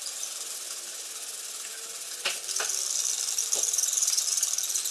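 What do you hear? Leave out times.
Trigger spray bottle misting mineral spirits onto a cotton canvas tarp: a few short spraying hisses.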